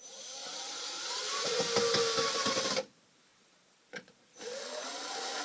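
Cordless drill driving a screw into the wood of a small birdhouse to fasten a hinge. It runs in two bursts: a longer one of nearly three seconds, its whine rising and then easing off, and a short one of about a second near the end.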